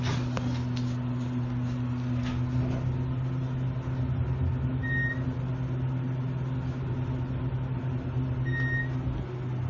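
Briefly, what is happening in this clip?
Hydraulic elevator running as the car rises, with a steady low hum from the drive.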